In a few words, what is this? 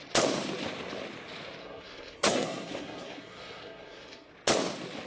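rifle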